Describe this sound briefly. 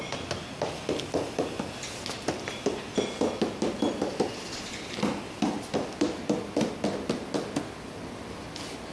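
Hands repeatedly striking solid-top rubber floor mats, knocking the interlocking edges together.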